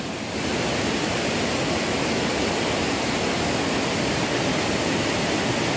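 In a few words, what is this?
waterfall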